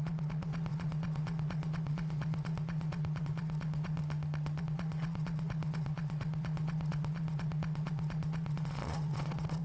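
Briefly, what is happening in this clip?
Heavily distorted electric-guitar drone: a loud, steady, buzzing hum held on one low note, starting abruptly.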